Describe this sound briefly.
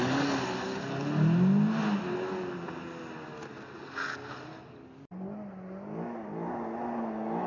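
Renault Clio rally car's engine revving hard, its pitch climbing and dropping back again and again through gear changes and cornering.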